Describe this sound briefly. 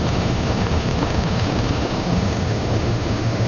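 Hot oil bubbling and sizzling steadily in a pot as food deep-fries, with a couple of light knocks.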